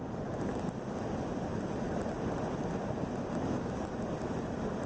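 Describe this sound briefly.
Steady rushing road and wind noise heard inside a car cruising at highway speed, with tyre roar and wind blending into one even noise.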